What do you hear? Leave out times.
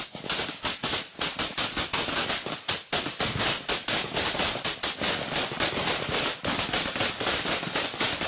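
Small-arms gunfire in a firefight: rapid automatic fire with shots packed into dense, overlapping bursts.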